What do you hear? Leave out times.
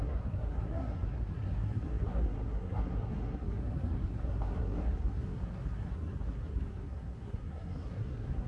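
Chicago 'L' elevated train crossing a steel bridge.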